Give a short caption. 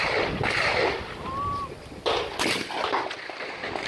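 Shotgun fire at clay targets.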